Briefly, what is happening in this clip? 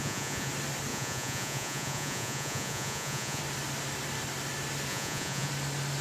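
Rotary vacuum filter in a cane sugar mill running steadily.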